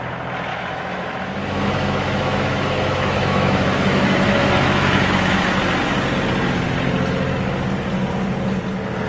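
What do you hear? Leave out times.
John Deere 2038R compact tractor's three-cylinder diesel engine running under backhoe work.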